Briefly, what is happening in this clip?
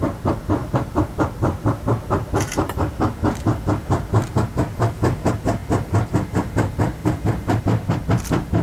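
China Railways JS class steam locomotive working under load, its exhaust beating out a rapid, even rhythm of chuffs that grows slowly louder as it approaches.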